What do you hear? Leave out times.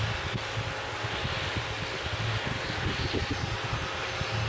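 Construction machinery running across the river.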